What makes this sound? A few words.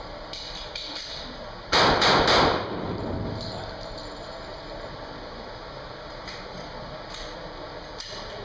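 gunshot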